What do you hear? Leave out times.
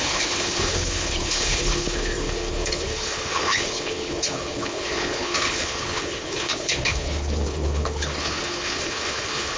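Mutton curry sizzling in a metal pan over a wood fire after water is added. A metal spoon stirs it, knocking and scraping against the pan in about a dozen short, sharp clinks.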